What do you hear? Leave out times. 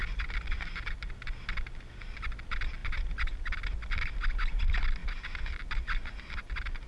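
Mountain bike riding along a dirt trail: a steady crunch and rattle of tyres and bike with fast, irregular clicking, over a heavy rumble of wind on the microphone, with a few harder jolts along the way.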